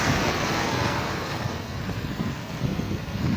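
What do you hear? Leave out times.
Large waves from a rough sea breaking and washing up the shore in a continuous rush of surf, with wind buffeting the microphone.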